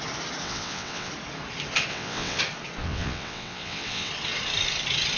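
Jump rope's plastic handles and cord being coiled up by hand, giving two light clicks a little after one and a half seconds in, over a steady background of street noise with a short low thud about two and a half seconds in.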